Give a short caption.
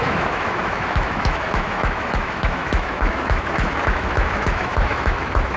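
Audience applause gradually dying away.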